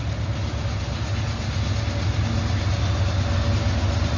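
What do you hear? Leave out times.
CSX, Union Pacific and Canadian Pacific diesel-electric locomotives working hard under heavy load, hauling a freight train up a steep grade. The deep engine rumble steadily grows louder as the units approach and pass.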